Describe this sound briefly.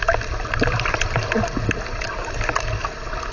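Underwater sound picked up by a submerged camera: water moving with a low rumble, crossed by frequent sharp clicks and crackles.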